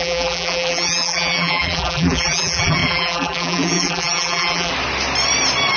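Recorded duckling peeps played through a phone speaker: a run of high, falling peeps, often in pairs, starting about half a second in.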